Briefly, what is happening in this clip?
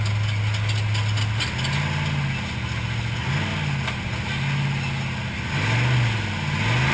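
Trophy truck's engine, heard from inside the cab, revving up and down as the truck is driven hard over sand. The revs surge several times, with steadier running in between.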